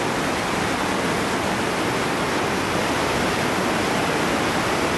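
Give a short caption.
Steady, loud rush of a big whitewater rapid on the Chattooga River, churning water pouring over and around rocks.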